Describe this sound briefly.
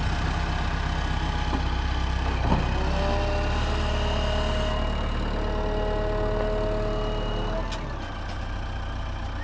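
JCB 3DX backhoe loader's diesel engine running and pulling under changing load as the hydraulics work the arm and bucket. Its note rises and falls.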